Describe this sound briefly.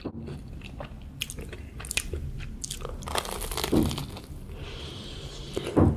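Close-miked crunching and chewing of a crispy fried Korean corn dog.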